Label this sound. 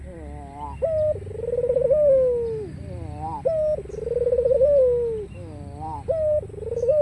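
dove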